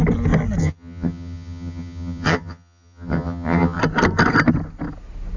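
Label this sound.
engine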